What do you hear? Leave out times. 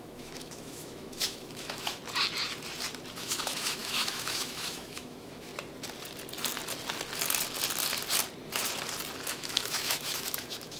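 Artificial plastic eucalyptus leaves and fake flowers rustling and crinkling as they are handled and their stems pushed into a floral-foam base, in irregular bursts of small crackles.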